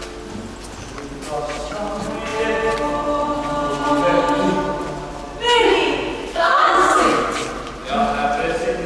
Helsinki, Finland - Temppeliaukio (Rock) Church